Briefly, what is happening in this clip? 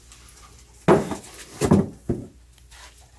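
A dog panting and breathing hard as it searches with its nose, in short irregular breaths.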